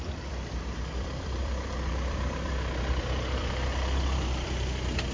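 A motor vehicle going past: a low engine rumble with road noise that grows louder around the middle and then eases off.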